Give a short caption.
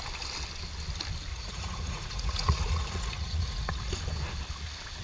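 Seawater splashing and lapping around a Prijon Seayak sea kayak as it moves, with scattered small clicks over a steady low rumble.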